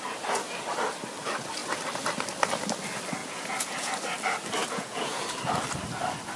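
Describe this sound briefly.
Czechoslovakian wolfdogs moving about on a dirt trail: panting, with many short taps and rustles of paws and feet.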